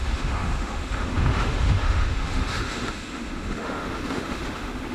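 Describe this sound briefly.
Mountain bike riding fast down a dirt trail.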